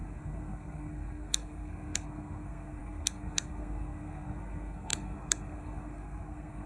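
Six short, sharp plastic clicks in three pairs from a handheld TOPDON TC004 Lite thermal imaging camera, over a faint steady hum.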